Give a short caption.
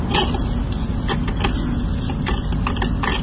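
Light, irregular metallic ticks and clicks as a rag-wrapped hand works against the compressor wheel inside a large turbocharger's intake, over a low steady rumble.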